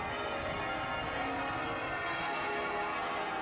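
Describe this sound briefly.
Change ringing on Liverpool Cathedral's ring of thirteen bells, the heaviest ring in the world (tenor 82 cwt in A♭): an unbroken run of overlapping bell strokes at many pitches.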